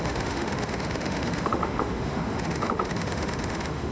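Still-camera shutters firing in three quick bursts of three or four clicks each, over steady outdoor background noise.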